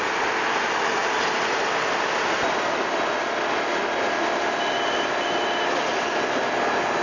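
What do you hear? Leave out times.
Steady din of heavy construction vehicles running.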